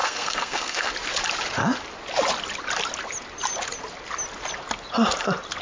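Water splashing and trickling around a small swimmer paddling through a river, with scattered light splashes. There is a short vocal grunt about one and a half seconds in and a brief 'ooh, huh' near the end.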